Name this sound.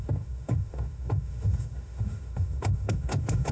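steering box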